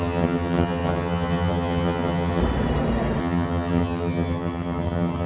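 Cabin sound of a 1999 Mercedes-Benz O405NH city bus under way: a steady low engine hum with a high whine that climbs in pitch about half a second in and sinks again about three and a half seconds in, following the bus's speed.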